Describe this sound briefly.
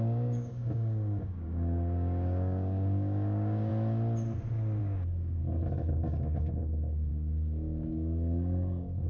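Big-turbo Ford Focus ST engine and exhaust pulling up through the revs and lifting off, again and again, the pitch climbing and dropping. On the lift-offs there are sharp crackles and pops from its stratified pop tune.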